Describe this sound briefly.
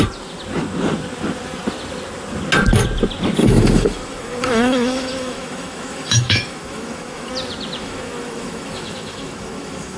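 Honey bees buzzing steadily around an open hive, from a colony that is getting a little jumpy.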